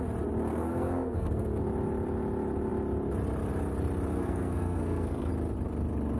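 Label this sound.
ATV engine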